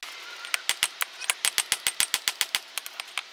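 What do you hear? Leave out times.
Hand hammer striking hot leaf-spring steel on a small steel block anvil.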